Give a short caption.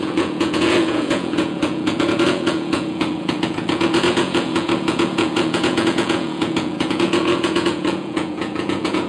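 Monark M400 motorcycle engine running loud and steady without working mufflers, a rapid open-exhaust pulse throughout.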